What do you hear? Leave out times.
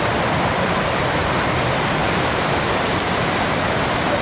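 Steady outdoor ambience of wind and rustling.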